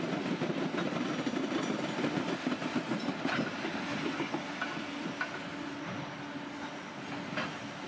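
Freight train of boxcars and container flatcars rolling past: a steady rumble of steel wheels on rail, with clicks as the wheels cross rail joints, growing a little quieter toward the end.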